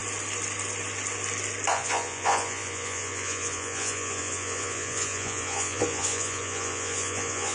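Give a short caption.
Vegetables sizzling steadily in oil in a clay pot, with a few light knocks as soaked millet is scraped in from a bowl.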